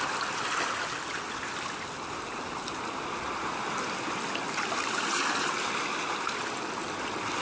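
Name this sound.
waves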